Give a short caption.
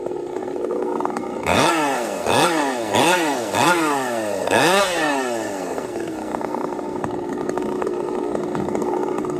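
Gas chainsaw running at full throttle while cutting through a log.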